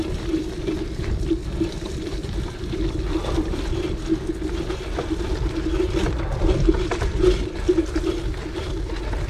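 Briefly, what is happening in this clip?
Cyclocross bike's knobby tyres rolling fast over a hard-packed dirt trail: a steady tyre hum under wind rushing over the microphone, with small rattles and clicks from the bike over bumps.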